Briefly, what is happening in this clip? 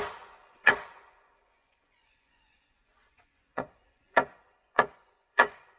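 A blade chopping into wood: eight sharp strikes, a run of four, a pause.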